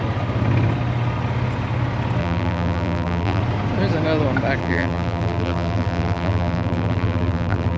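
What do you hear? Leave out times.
Heavy-equipment diesel engine running steadily nearby at an even, low pitch.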